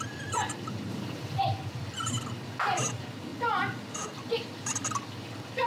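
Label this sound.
experimental music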